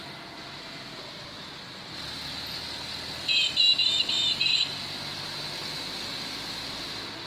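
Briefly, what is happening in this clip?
Street traffic: motorcycle and car engines running over a steady road and wind noise.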